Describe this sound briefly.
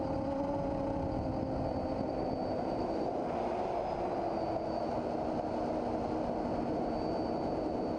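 Quadcopter in flight: its brushless motors and propellers make a steady buzzing drone whose pitch drifts up and down with throttle, over a constant rushing noise.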